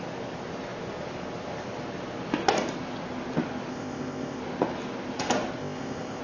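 A butcher's knife cutting beef short ribs apart on a plastic cutting board: a few sharp knocks, mostly in the middle and later part, as the blade and cut rib pieces strike the board. A steady hum runs underneath.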